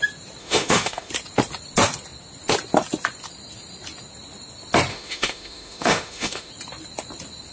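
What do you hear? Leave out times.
A machete blade chopping into the bark of a bendo tree trunk to open cuts for tapping its sap.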